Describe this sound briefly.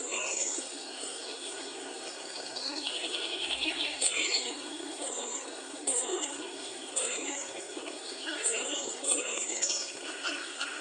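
Several birds singing and chirping over a steady hiss.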